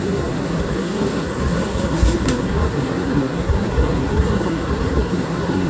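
A steady low rumbling hum, with faint constant tones, like a machine or vehicle in the background.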